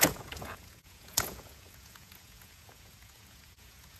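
Dry branches crackling and snapping twice in the first second and a half, then a faint patter of water drops.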